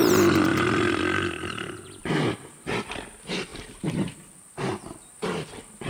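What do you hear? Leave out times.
A lion's roar, one long call that falls slowly in pitch.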